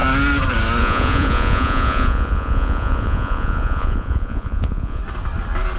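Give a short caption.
Yamaha two-stroke dirt bike engine under way on a trail, its pitch rising and falling again and again as the throttle opens and closes, over a steady low rumble.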